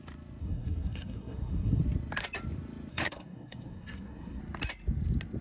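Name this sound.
farrier tools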